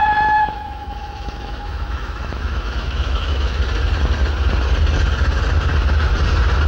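Steam locomotive whistle, one short steady blast of about a second that trails off. Then the steam train running, growing gradually louder as it comes closer.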